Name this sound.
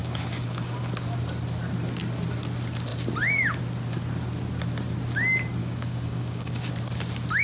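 kitten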